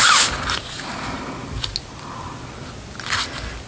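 Cardstock rustling and sliding as a glued paper panel is set onto a folded card base and pressed flat by hand: a short swish at the start, faint taps, and another brief rustle about three seconds in.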